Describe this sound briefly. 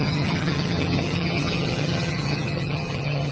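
A motor vehicle's engine running loud, its pitch creeping up.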